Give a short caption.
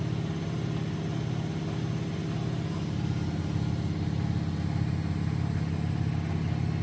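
Bauknecht top-loading washing machine running its spin cycle: a loud, steady motor-and-drum hum with a regular throb and a thin high tone above it.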